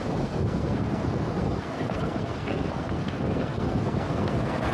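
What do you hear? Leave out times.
Heavy wind rushing over the microphone of a bike-mounted camera during a fast descent on a cyclocross bike, mixed with the rumble of tyres on loose gravel.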